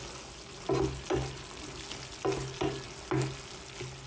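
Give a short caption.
Wooden spoon stirring minced beef and onions in a frying pan, with scattered knocks of the spoon against the pan over a faint sizzle of frying.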